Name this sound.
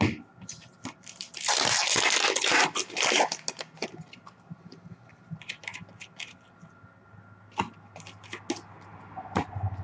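card pack wrapper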